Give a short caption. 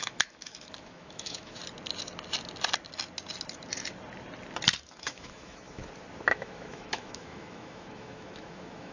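Plastic clicks and clatter of a Plarail toy train being handled.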